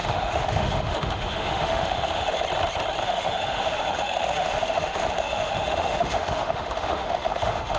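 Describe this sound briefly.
Small electric motor of a 1:16 SUNTEX S727 RC monster truck whining steadily as it drives, with the tyres and chassis rattling over gravel, heard from a camera mounted on the truck.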